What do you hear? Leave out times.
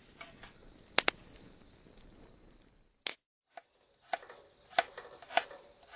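A steady, high insect trill.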